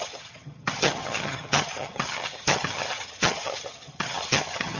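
Sustained gunfire: irregular sharp shots, often in quick pairs, coming roughly two or three a second, each trailed by a short echo.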